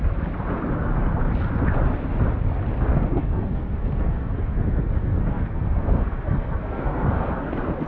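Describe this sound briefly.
Strong wind buffeting the microphone over the rush and splash of choppy water against the hulls of a Hobie Tandem Island sail-kayak sailing fast, with spray breaking over the bow.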